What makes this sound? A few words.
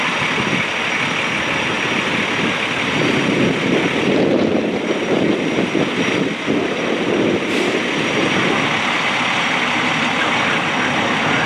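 fire engine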